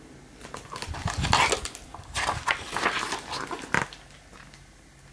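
Pages of a hardcover picture book being turned and handled. A run of soft paper rustles and crinkles comes between about a half and four seconds in.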